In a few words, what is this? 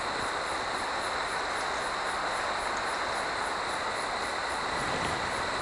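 insects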